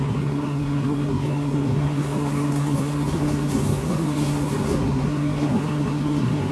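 Water running from a kitchen tap as a stirring spoon is rinsed off, over a steady low mechanical hum.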